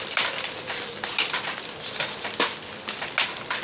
Soundscapes > Nature
Carrion Crow with Wood Pigeon in Rain
Carrion crow calling, accompanied by a wood pigeon at the start. This was recorded during the first significant rainfall in the area for some time. The time is about 06:15 in the morning. Recorded with a Zoom F3 and Earsight standard microphones. The mics were taped to the underside of two branches of a tree in a suburban garden.